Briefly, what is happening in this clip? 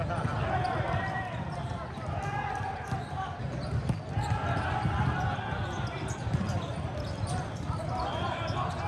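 Volleyball rally sounds: players shouting calls over sharp slaps of the ball being hit and balls bouncing on the hard court, with a few loud single hits standing out. Crowd and play from other courts run underneath, all echoing in a large hall.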